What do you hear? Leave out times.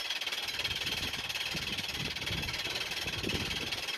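Steady mechanical running noise with a constant high whine, with irregular low gusts of wind buffeting the microphone.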